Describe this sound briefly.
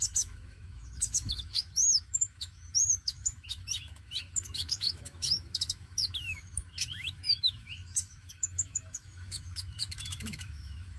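Male Van Hasselt's sunbird (kolibri ninja) singing: a fast, continuous run of high, thin chirps and short trills.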